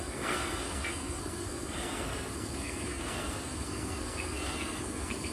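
Steady outdoor background: insects making a continuous high buzzing over a low, steady rumble.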